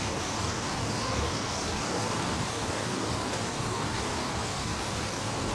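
Steady, even rushing hiss with no separate sounds standing out.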